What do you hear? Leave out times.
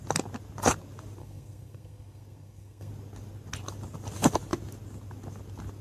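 Hands handling a plastic GoPro mount against a motorcycle helmet's shell: scattered clicks, taps and rustles.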